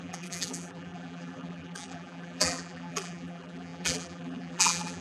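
A slotted steel spoon knocking and scraping against a perforated steel strainer and pot while boiled rice is spooned out for biryani layering. About six sharp metallic clinks come at irregular intervals, the loudest near the end.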